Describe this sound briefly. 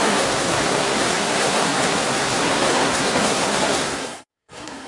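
Loud, steady rushing of water in rainforest, like heavy rain on the canopy or fast-flowing water.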